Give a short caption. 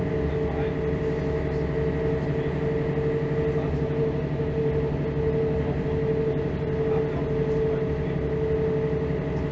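Mercedes-Benz O405 city bus running steadily, heard from inside the passenger cabin: a constant drone of engine and drivetrain with a steady whine over a low rumble.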